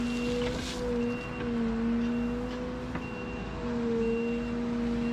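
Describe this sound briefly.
Liebherr A913 Compact excavator's engine and hydraulics working, a steady drone whose pitch wavers and dips as the grading beam is moved and loaded.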